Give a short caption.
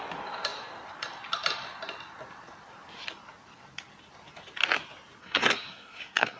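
Metal fitting of an air-conditioning charging hose being screwed by hand onto the valve of a refrigerant can: irregular small clicks and scrapes.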